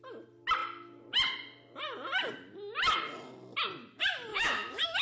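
Australian Shepherd puppies barking in play: about ten sharp, high-pitched yaps, coming closer together in the second half.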